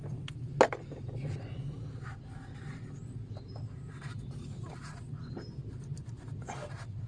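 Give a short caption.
Hand work on engine hoses and fittings: scattered clicks, knocks and rubbing as hoses and clamps are handled.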